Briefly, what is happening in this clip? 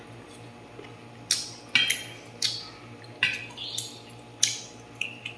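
Eating sounds.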